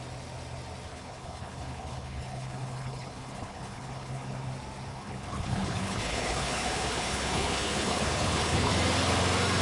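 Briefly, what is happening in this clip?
Subaru Impreza WRX's turbocharged flat-four boxer engine idling.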